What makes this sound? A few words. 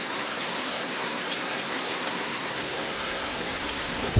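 thunderstorm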